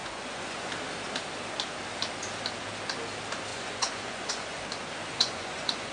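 Chalk tapping and scratching faintly on a chalkboard as small hexagons are drawn, a string of light ticks about two a second.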